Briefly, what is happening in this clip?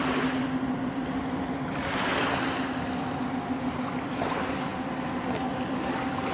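Steady low drone of the departing ferry MV Salish Orca's propulsion carrying over the water.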